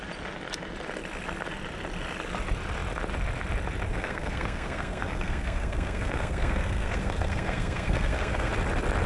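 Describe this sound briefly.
Mountain bike rolling fast down a gravel track.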